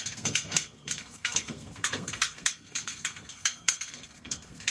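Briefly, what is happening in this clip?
Light horse-drawn lorry and its cart harness rattling and clinking continuously as a Clydesdale draught horse pulls it along, a steady stream of sharp clicks.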